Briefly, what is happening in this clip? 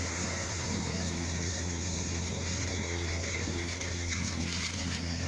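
John Deere 4620 tractor's six-cylinder diesel engine running steadily under load while pulling a soil finisher, a continuous low drone.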